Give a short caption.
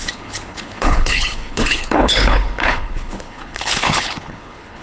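Kitchen clatter during meal prep: dishes, pots and utensils knocking and clinking irregularly.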